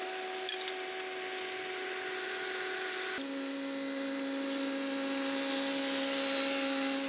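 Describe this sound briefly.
An electric power saw cutting bamboo.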